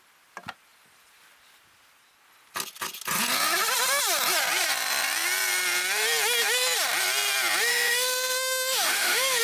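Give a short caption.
A few sharp wooden knocks as log poles are laid.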